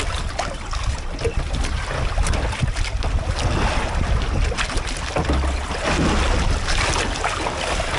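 Wind buffeting the microphone and water sloshing against a small outrigger fishing boat, with scattered light clicks and knocks.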